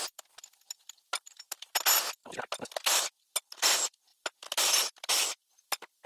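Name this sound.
power tool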